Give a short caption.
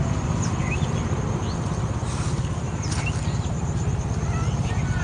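Rural outdoor ambience: many short bird chirps scattered throughout, a steady high insect trill, and a constant low rumble underneath.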